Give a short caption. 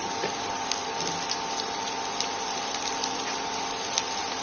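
Pointed gourd pieces sizzling steadily in hot oil in a wok.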